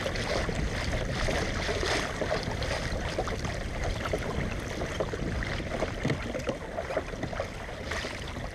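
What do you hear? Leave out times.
Water lapping and splashing against a kayak hull on choppy sea, with wind on the microphone and a few light knocks.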